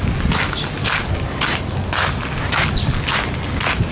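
Footsteps crunching on a gritty dirt path at a steady walking pace, about two steps a second.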